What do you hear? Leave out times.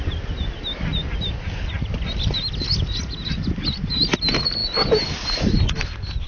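Ducklings peeping: a long run of short, high-pitched peeps, coming thicker and faster as they are chased and picked up by hand. Underneath are a low rumble and scattered clicks from handling on the track ballast.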